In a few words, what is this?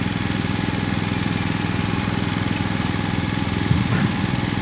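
generator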